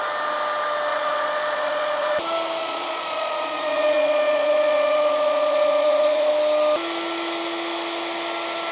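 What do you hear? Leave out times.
Electric plunge router running steadily, its straight bit cutting a rebate into a plywood board. The motor's whine dips a little in pitch at times as the bit takes load.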